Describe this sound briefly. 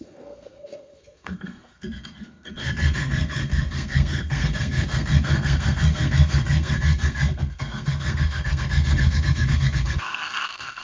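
Chisel work in walnut. It opens with two groups of sharp knocks, like mallet strikes on the chisel.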